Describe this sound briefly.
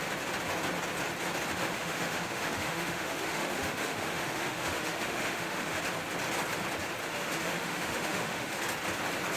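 Rain pouring down steadily, a loud, even hiss that does not let up.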